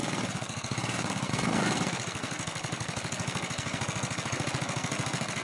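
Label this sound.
model aircraft engine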